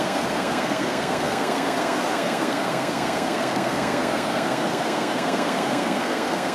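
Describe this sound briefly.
Whitewater rapids of a fast, rocky mountain river: a steady, even rush of water over stones.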